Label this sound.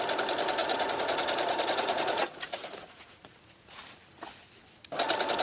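sewing machine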